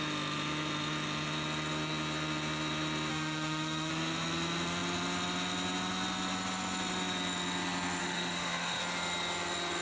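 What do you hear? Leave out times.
Century Condor 830 gasoline R/C helicopter: its small two-stroke engine and rotors spool up.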